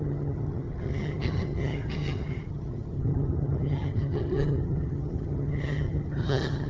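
A woman sobbing, with gasping breaths and short whimpering cries, over a low rumble that grows louder about two and a half seconds in.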